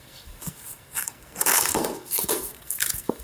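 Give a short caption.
A cardboard monitor box being opened by hand: flaps scraping and tearing in irregular bursts, with plastic packaging wrap crinkling as it is handled.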